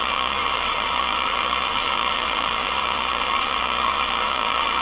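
Galaxy DX 33HML CB radio receiving on channel 31, its speaker giving a steady hiss of band static with no station coming through: the band is not open yet, as conditions haven't settled in.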